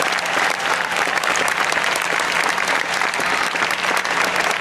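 A large crowd applauding steadily, a dense patter of many hands clapping at once.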